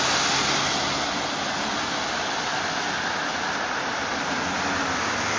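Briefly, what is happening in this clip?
Street traffic: cars and an articulated city bus driving through a roundabout, engines rising in pitch as they pull away.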